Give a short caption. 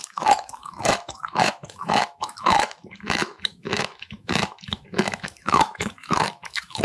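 Close-miked chewing of raw Styela plicata (water sea squirt): a continuous run of quick, sharp, clicking bites and chews, pausing only briefly between mouthfuls.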